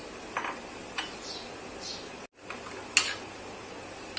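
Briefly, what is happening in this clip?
A metal spoon clinking lightly against a ceramic bowl of dissolved gelatin, a few scattered taps over a steady hiss.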